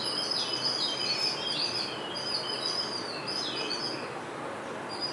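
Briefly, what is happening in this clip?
Small birds chirping: quick runs of short, high chirps that dip in pitch and keep going.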